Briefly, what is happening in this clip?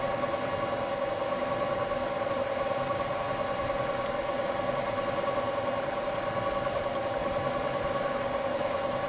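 Metal lathe running steadily with a constant humming whine while its tool turns a taper on a center punch blank, fed by the compound slide.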